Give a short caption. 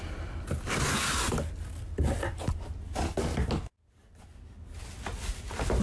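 Cardboard box and plastic-wrapped electric fan parts being handled.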